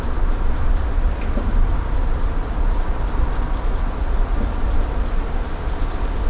quarry, Marušići, Croatia - void voices - stony chambers of exploitation - reflector
few meters below reflector, winter